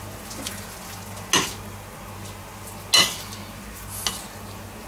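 A spoon clinks sharply twice against a ceramic plate of batter, about a second and a half apart, as a fritter is dipped and coated. A faint steady low hum lies underneath.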